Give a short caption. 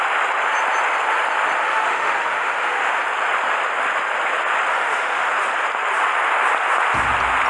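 Steady rush of river water.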